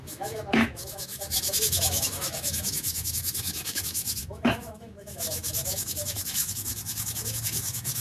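Sandpaper rubbed quickly back and forth around an electric motor's rotor shaft at the bearing seat, cleaning the shaft before new bearings are fitted: a run of fast, even rasping strokes. Two sharp knocks, about half a second in and about four and a half seconds in.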